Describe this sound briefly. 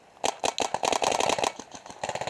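Paintball marker firing.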